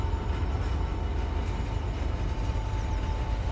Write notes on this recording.
I went to try out my new toy and where better than where trains pass from right to left. MixPre 6 11 with AB Pluggies set 2 feet apart.